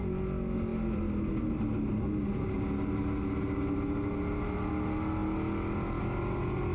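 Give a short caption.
Pro Truck race engine heard from inside the cab at racing speed.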